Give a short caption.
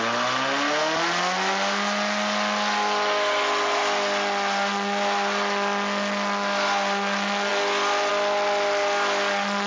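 Honda Accord's engine held at high revs in a front-wheel burnout, the front tyres spinning against the pavement.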